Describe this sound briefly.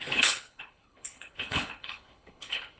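Cliq portable camp chair being opened out: its folding frame snaps and clicks into place in a series of short, sharp clicks.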